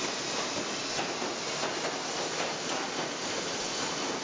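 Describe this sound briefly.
R62A subway train pulling out.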